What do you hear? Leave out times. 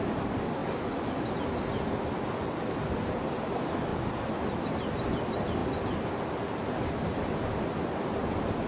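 Steady rush of flowing river water.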